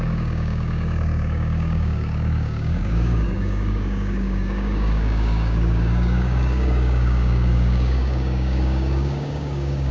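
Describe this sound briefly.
Heavy diesel engine of earthmoving machinery running steadily, its deep note dipping briefly a few times.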